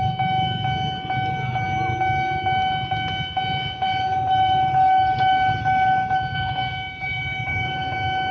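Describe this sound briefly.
Railway level-crossing warning siren of the original Nippon Signal type, sounding one steady high tone without a break while the crossing is closed. A low traffic rumble runs under it.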